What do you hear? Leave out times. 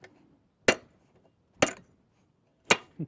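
A blacksmith's hammer striking a hand punch held on hot steel over the anvil's pritchel hole, driving the punch through the bar.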